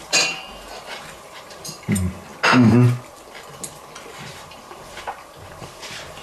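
Cutlery clinking and scraping on a ceramic plate as someone eats, with a short, louder voice-like sound about two and a half seconds in.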